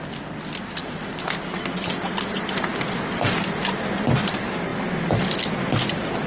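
Scattered light clinks and knocks of household activity over a faint steady low hum. The knocks are sparse at first and come more often and louder in the second half.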